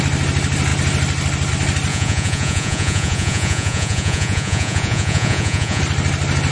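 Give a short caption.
Bandsaw mill running steadily as its blade saws through a teak log, an unbroken engine drone with a low hum under the cutting noise.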